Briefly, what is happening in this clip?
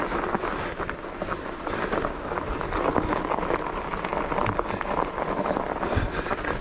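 Norco fat bike being ridden over a snowy trail: a steady rough noise of the wide tyres rolling through snow, mixed with wind on the microphone, with a few short knocks from the bike going over bumps.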